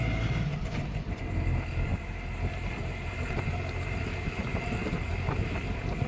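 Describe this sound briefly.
A motor vehicle on the move: a steady, loud low engine and road rumble.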